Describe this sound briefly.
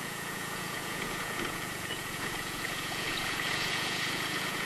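Small scooter engine running steadily under the ride, with an even hiss of road and wind noise from riding on a wet road.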